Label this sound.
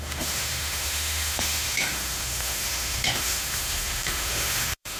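frying onions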